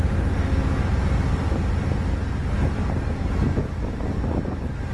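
Diesel locomotives rumbling at a station. An Amtrak GE Genesis P42 locomotive's engine runs with a steady, loud low rumble and hum while a freight train rolls past on a nearby track, with faint wheel squeal about three seconds in.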